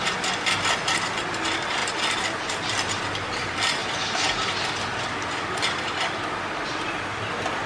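A pastry brush worked over the ridged plates of a hot electric waffle maker, spreading oil into the grooves: irregular light clicks and scrapes, with a sharper click just after the start.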